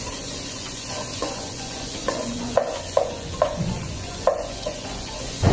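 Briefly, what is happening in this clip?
Chopped vegetables sizzling as they sauté in oil in a stainless steel pot.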